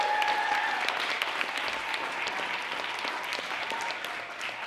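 Audience applauding at the end of a dance performance, with a long, high cheer held over the clapping in the first few seconds. The applause slowly fades.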